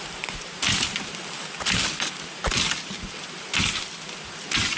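Five sharp strikes on wood, about one a second.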